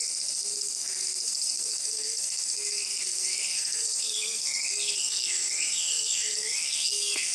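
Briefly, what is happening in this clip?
Summer woodland ambience: a dense, shrill insect chorus drones steadily, stepping slightly in pitch a few times, while birds call over it with quick, repeated falling chirps.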